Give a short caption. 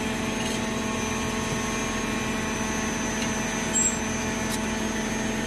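Steady machinery hum with several fixed tones, unchanging throughout, with a few faint light clicks of parts being handled.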